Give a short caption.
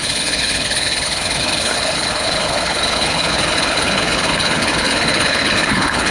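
Small live-steam garden-railway locomotive running with its train.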